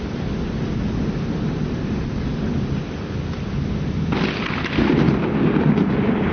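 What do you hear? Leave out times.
Thunder rumbling over steady rain during a night thunderstorm.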